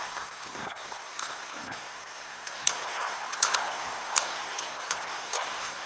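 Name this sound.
footsteps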